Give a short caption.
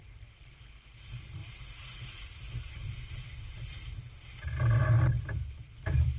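Gusty wind rumbling on the microphone of a sailboat under way, with a faint wash of water.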